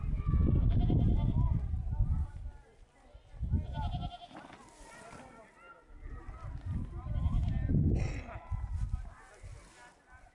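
Young goat kids bleating in short, high calls, twice or so, over stretches of loud low rumbling noise.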